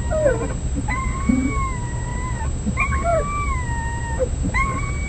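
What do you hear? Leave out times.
Month-old red wolf pups howling.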